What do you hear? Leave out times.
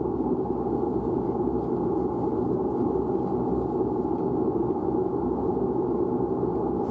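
Dash 8 Q400's Pratt & Whitney PW150A turboprop and its propeller running at idle with the aircraft stationary, heard inside the cabin beside the engine as a steady drone with a hum of several steady tones.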